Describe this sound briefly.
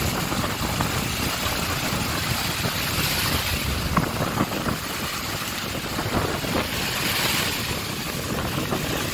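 Sea surf breaking and washing up a sandy beach.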